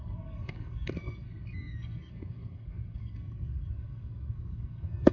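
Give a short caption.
Tennis ball struck hard by racket strings: a serve, a few rally shots exchanged across a grass court.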